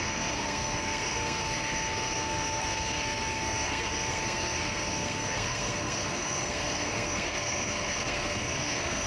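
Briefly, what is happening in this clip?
Outdoor night ambience: a steady chorus of insects over an even, low background rumble, with no distinct events.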